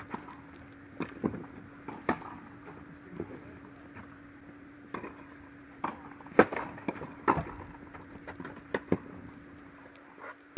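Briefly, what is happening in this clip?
Tennis rally on an indoor court.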